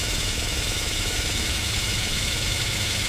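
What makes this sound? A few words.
cordless drill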